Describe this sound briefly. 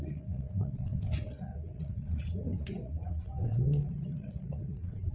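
Close-up handling noise as fingers work bait onto a fishing rig next to the microphone: scattered soft clicks and rubbing over a constant low rumble.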